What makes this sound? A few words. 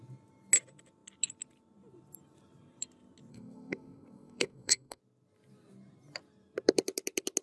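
hammer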